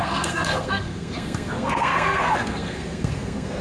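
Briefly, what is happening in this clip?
Volleyball rally.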